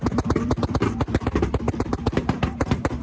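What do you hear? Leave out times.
A loud vehicle engine close by.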